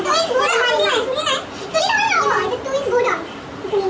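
Several girls laughing and chattering together; the laughter dies down after about three seconds.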